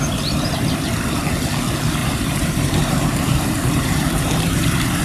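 Low, steady rumble of a river cruise ship's diesel engines as the ship passes close by.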